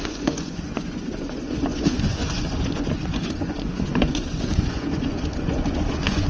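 Mountain bike rolling along a leaf-covered dirt singletrack: tyres running over dry fallen leaves and earth, with irregular clicks and rattles throughout.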